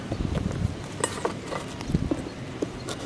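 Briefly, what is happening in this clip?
A long knife being worked down through a whole watermelon, the rind giving irregular sharp cracks and snaps as the blade goes through.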